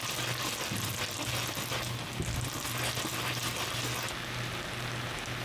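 Caramel sauce sizzling and bubbling faintly in a small nonstick pan as a silicone spatula stirs it: a soft steady hiss with many small crackles, over a faint low hum.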